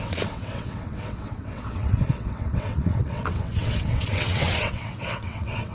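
A dog panting and breathing hard after a flirt-pole workout, with a few knocks and rustles from handling, and a loud hissing breath burst a little past the middle.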